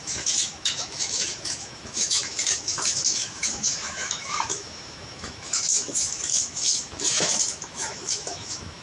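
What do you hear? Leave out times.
Hands handling small packaging.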